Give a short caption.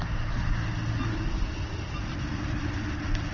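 An engine idling steadily, a low hum that shifts slightly in pitch.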